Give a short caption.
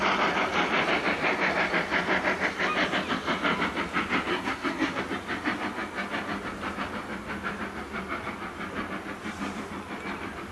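Steam locomotive chuffing as it pulls a train away, its regular exhaust beats fading steadily as it draws off into the distance.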